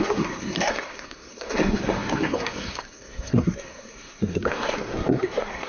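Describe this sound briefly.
A small boat being paddled by hand: paddles dipping and pulling through the water, with irregular splashes and knocks.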